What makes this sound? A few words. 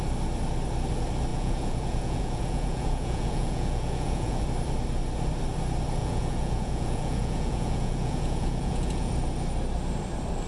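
truck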